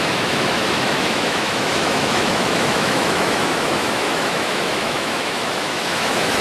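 Steady rushing wash of ocean surf breaking on rocks.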